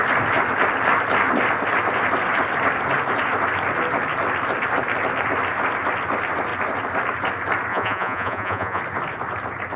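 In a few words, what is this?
audience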